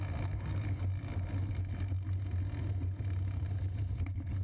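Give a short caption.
Steady, loud low rumble from a GoPro camera clamped to a moving bicycle's seat post: road vibration and wind on the camera, with city traffic mixed in.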